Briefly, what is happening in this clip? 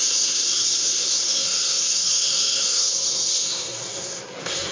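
Automatic tool change on an ATC CNC router with a 9 kW HSD air-cooled spindle.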